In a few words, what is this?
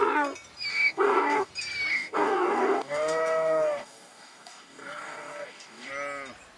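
sheep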